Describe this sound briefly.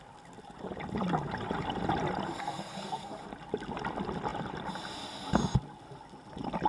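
Scuba diver breathing through a regulator underwater.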